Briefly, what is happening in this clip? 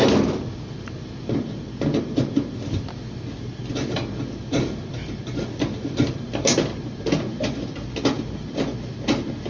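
A screwdriver working on the sheet-metal evaporator cover of an upright beverage chiller: scattered clicks, scrapes and knocks as the screws are worked loose.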